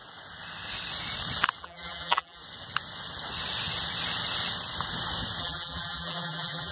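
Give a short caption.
Two Lego buggy motors on an RC snowmobile, whining high as they drive the tracks through planetary hubs. The whine holds mostly steady.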